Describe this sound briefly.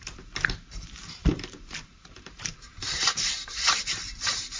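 Hands working flour and kneading dough in an enamel bowl: a dry rubbing and squishing sound with irregular knocks as the dough is pushed and turned against the bowl.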